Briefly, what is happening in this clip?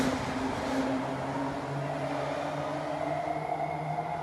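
Osaka Metro 80 series linear-motor subway train departing.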